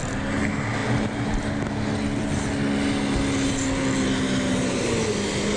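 A motor engine droning steadily over a low rumble, its hum dropping in pitch about four and a half seconds in.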